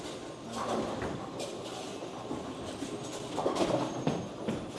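Bowling centre din: a steady rumble of balls rolling down the lanes, with a few sharp clatters of pins being struck on nearby lanes.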